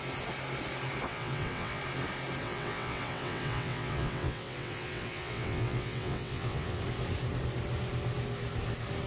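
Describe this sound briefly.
115-horsepower outboard motor running steadily at cruising speed with the rush of water from the wake. The engine's hum stays even.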